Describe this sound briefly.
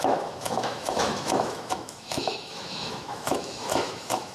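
Knife chopping curly red chillies on a wooden cutting board.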